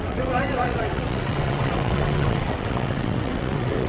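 A car engine running steadily close by, with a brief raised voice about half a second in.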